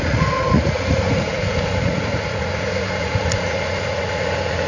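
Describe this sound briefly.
A 2014 Bobcat S530 skid steer loader's diesel engine running steadily as the machine drives and turns.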